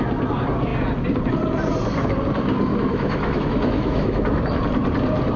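Splash Mountain log-flume boat climbing a chain lift in a dark tunnel: a steady, dense mechanical clatter of the lift chain and rollers under the log.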